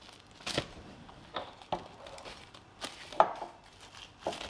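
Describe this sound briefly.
Plastic cling film pulled from its roll, stretched over a bowl and pressed down around the rim: irregular crinkling and crackling, with a few sharper crackles.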